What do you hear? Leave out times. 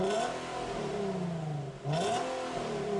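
Infiniti G37 coupe's 3.7-litre V6 revved while standing, heard from the exhaust: four quick throttle blips, each climbing in pitch and falling back.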